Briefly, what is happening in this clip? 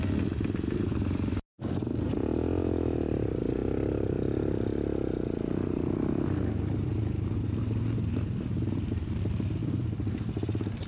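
Motorcycle engine running at a fairly steady speed, with occasional knocks and rattles.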